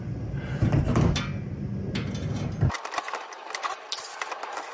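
Light metallic clicks and taps of a bolt being fitted and hand-started through an aluminium skid plate into its mounting bracket, with a sharper knock about a second in.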